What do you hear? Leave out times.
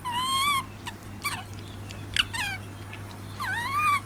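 Baby macaque giving high, wavering squeaky calls, about five of them.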